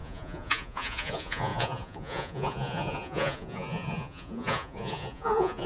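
Small black dog making short low-pitched growling sounds in bouts while pawing at a wooden door, with a few sharp scrapes of its claws on the wood.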